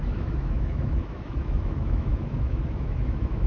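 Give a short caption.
Low, steady road and engine rumble heard from inside a moving car's cabin.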